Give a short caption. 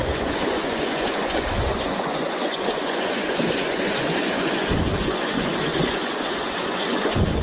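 Fast river rapids rushing and splashing close by, a steady white-water rush with a few low thumps.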